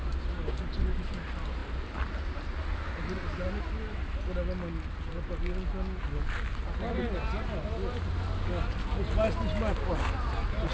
sunday morning, regular flee market on a parking area
soundmap nrw: social ambiences/ listen to the people in & outdoor topographic field recordings